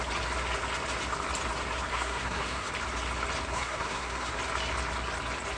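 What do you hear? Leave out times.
Chicken pieces sizzling and bubbling in their own juices in a stainless steel pot on the stove.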